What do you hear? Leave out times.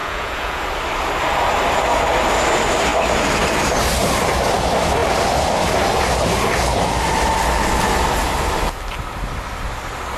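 SNCF Z 20500 double-deck electric commuter trains running by on steel rails, the rumble rising as a train approaches.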